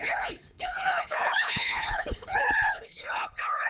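Children screaming and yelling in several high-pitched, wavering shouts, with a couple of low thumps around the middle.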